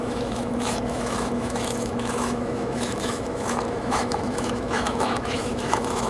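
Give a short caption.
Knife cutting along a redfish's spine and through its rib bones and scales: faint crunching and scraping.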